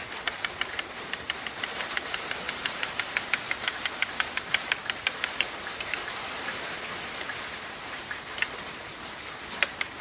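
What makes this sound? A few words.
spoon and bowl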